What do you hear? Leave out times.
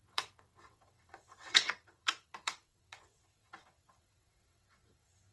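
Scattered plastic clicks, taps and knocks as a DeWALT 20-volt cordless pole saw is handled, starting with its bar oil reservoir cap being closed.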